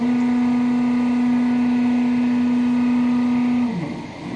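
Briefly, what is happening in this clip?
Stepper motors of a DIY CNC router driving its axes on linear guides: a steady whine whose pitch rises as each move speeds up and falls as it slows. Two moves.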